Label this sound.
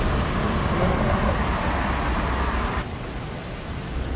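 traffic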